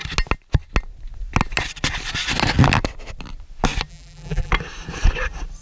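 Camera handling noise: a string of irregular knocks and scraping rustles on the microphone as the handheld camera is moved and turned around, loudest a little before halfway.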